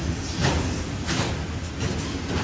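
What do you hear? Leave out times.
A freight train of autorack cars rolling past close by: a steady low rumble of steel wheels on the rails.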